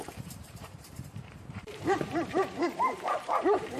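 A dog barking about eight times in quick succession during the second half, each bark a short yelp that rises and falls in pitch.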